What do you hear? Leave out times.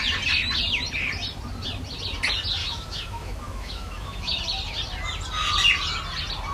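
Several wild birds chirping and trilling, many short overlapping calls in clusters with brief lulls, over a faint steady low rumble of outdoor background noise.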